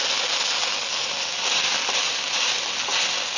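Rice vermicelli noodles frying in hot oil in a steel wok: a steady sizzle with a few louder crackles, the noodles toasting on the underside.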